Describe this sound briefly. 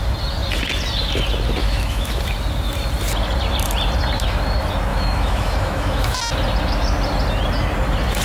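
Steady outdoor background noise by the river.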